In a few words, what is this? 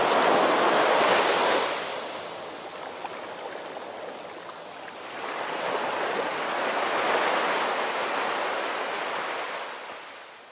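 waves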